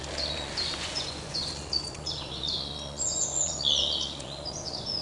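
Birdsong: a small bird repeating short high chirps, about two or three a second, with a busier warbling phrase about three seconds in, over a faint steady low hum.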